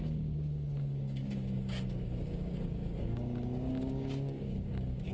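Subaru rally car's flat-four engine, heard from inside the cabin, under load on a gravel stage. Its pitch climbs and drops as the car accelerates and shifts, over gravel noise from the tyres, with a single sharp crack about one and a half seconds in.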